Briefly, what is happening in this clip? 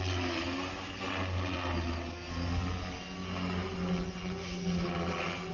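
Blade Fusion 550 electric RC helicopter in flight: motor and main-rotor whine rising and falling in pitch as the throttle and blade pitch change.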